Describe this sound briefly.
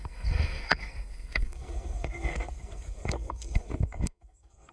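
Muffled quiet from a camera at the waterline.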